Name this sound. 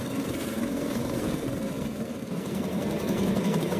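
engine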